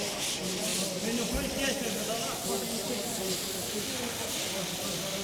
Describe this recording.
jet of water recorded from ground level, voices of inhabitants and workers